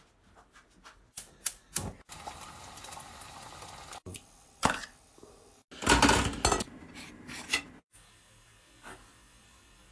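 Kitchen handling noises over several quick cuts: clicks and crinkling of a plastic food packet, then a couple of seconds of steady hiss. About five and a half seconds in comes the loudest sound, a clatter at a four-slot pop-up toaster.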